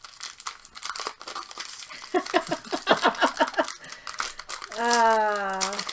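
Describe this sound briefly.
Plastic wrapping and foil trading-card packs crinkling and tearing as a sealed hobby box is opened and its packs are handled. The sound is irregular, with many sharp crackles.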